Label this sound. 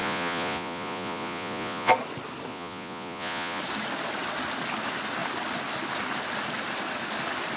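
sawing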